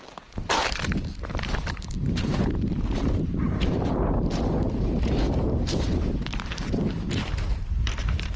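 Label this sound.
footsteps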